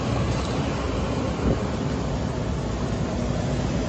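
Vehicle engine running steadily while driving, a low rumble with road and wind noise over it.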